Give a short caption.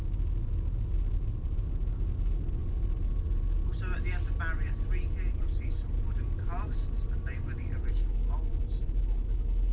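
Steady low rumble of a road vehicle driving, heard from inside the vehicle, with indistinct voices talking now and then.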